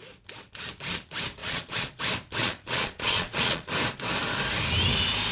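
Cordless drill with a carbide bit boring into a plaster wall, pulsing about four times a second at first, then running steadily with a high whine for the last second and a half.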